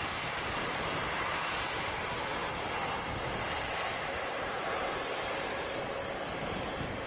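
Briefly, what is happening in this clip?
Twin-engine jet freighter's engines running at taxi power as it rolls past.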